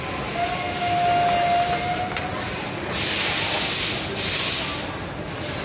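Pressurised air hissing in three bursts, the loudest and longest about three seconds in, over steady factory-floor noise, with a brief steady tone near the start.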